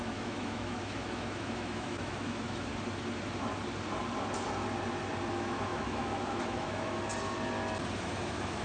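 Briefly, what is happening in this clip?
Industrial glass washing machine running: its roller conveyor and washing section give a steady low hum under an even rushing noise as a glass sheet passes through.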